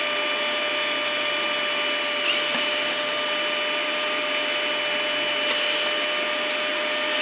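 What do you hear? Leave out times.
Handheld cordless mini vacuum (an Opolar 3-in-1 air duster and vacuum) running with a steady high whine as it sucks up drilling debris.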